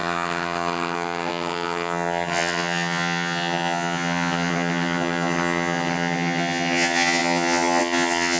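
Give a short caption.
Lifted Chevrolet pickup on tractor tires, its 350 V8 engine revving hard.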